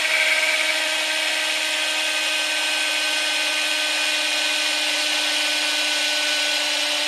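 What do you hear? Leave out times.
Cordless drill spinning a sanding drum against the weld in a motorcycle exhaust baffle.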